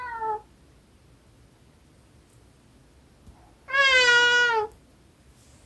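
An animal's cry, twice: a short call that falls slightly at the start, then a louder, longer call about four seconds in.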